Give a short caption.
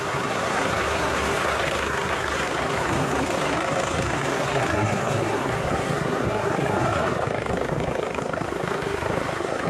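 Medical helicopter's rotor and turbine engine running steadily as it descends and touches down on a helipad. The sound dips briefly.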